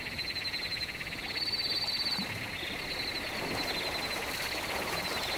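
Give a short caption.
A steady, high-pitched chorus of calling frogs and insects.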